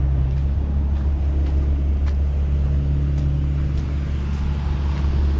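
An engine running steadily close by, a constant low hum, with faint footsteps on gravel about two a second.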